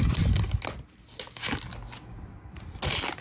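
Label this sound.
card pack wrapper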